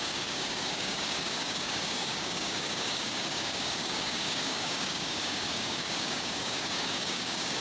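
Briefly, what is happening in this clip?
Steady rush of river water pouring over a weir and churning in the white water below, the river running high after heavy rain.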